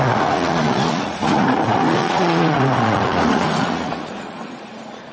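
BMW M5 F10's twin-turbo V8 exhaust blipped twice, about two seconds apart, the revs falling back after each, then fading as the car rolls slowly away.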